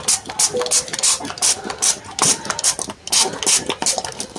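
Hand-held fine-mist pump spray bottle spritzing water onto a houseplant and its wooden climbing stake to keep them humid, in quick repeated squirts of about three short hissing puffs a second.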